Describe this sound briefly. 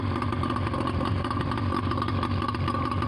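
Johnson 48 hp two-stroke outboard motor idling steadily, running on its trailer out of the water.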